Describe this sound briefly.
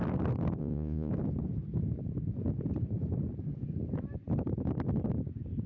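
Wind buffeting the microphone.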